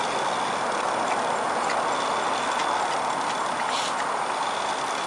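Steady rushing air noise of two small battery-powered fans running.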